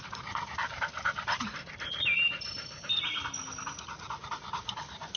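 A yellow Labrador retriever panting quickly and in a steady rhythm as it runs, with a few short, high chirps around the middle.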